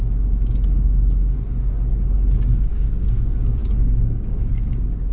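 Steady low rumble of a car, heard from inside the cabin. It cuts off suddenly near the end.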